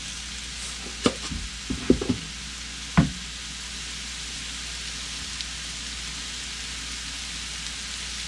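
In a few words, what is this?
frying food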